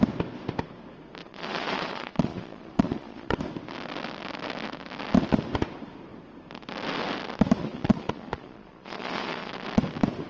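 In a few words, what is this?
fireworks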